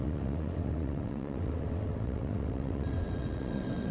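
Cirrus SR22's Continental IO-550 six-cylinder engine and propeller droning steadily on final approach. About three seconds in, a steady high hiss joins the drone.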